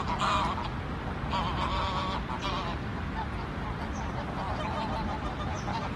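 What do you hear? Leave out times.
Geese on a lake honking and cackling.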